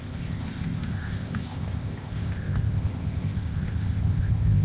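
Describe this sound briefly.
Steady high-pitched insect chorus.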